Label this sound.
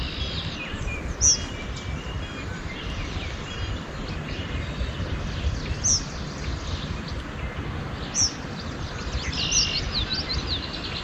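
kayak paddle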